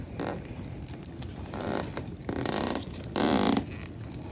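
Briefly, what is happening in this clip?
Rustling and scraping of card as hands fold a small paper-craft toy chair close to the microphone, in irregular bursts.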